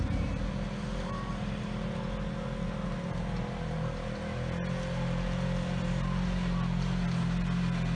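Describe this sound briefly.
Side-by-side UTV engines running.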